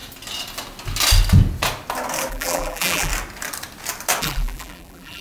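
Handling noise as a child rummages with a plastic Easter basket: rustling, a few sharp clicks and knocks, and dull thumps, the loudest about a second in.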